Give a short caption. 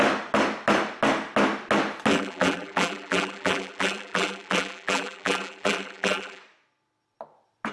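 Hammer tapping a wooden block to drive a thin steel repair sleeve onto a small-block Chevy harmonic balancer hub.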